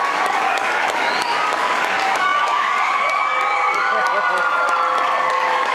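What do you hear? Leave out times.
Audience applauding and cheering, steady clapping with many high-pitched shouts and whoops over it.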